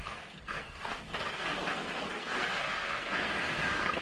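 Skis hissing as they slide through fresh snow on a downhill run, over a low rumble of wind on the microphone; the hiss grows louder a little over a second in.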